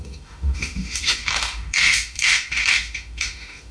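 Dry lentils and matchsticks clicking and rustling against cardboard as a matchbox is filled to make a shaker: a scatter of short, light clicks, thickest between about one and three seconds in.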